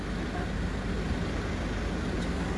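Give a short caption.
Steady outdoor background rumble, heaviest in the low range, with faint distant voices now and then.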